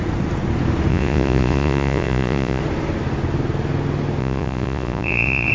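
Street traffic: cars and motorcycles passing with a steady engine hum, and a short high-pitched beep about four and a half seconds in.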